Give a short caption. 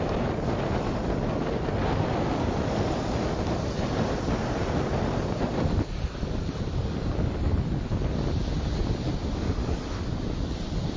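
Sea surf washing onto the beach, with wind buffeting the microphone in a steady low rumble.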